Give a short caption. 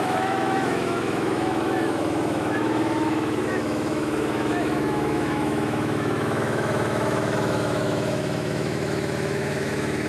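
Sonalika DI 750 tractor's diesel engine running steadily while pulling two harrows in a tractor-pulling contest, with a crowd shouting over it throughout.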